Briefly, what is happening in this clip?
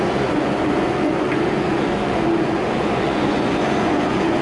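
Electric locomotive hauling a container freight train through a station.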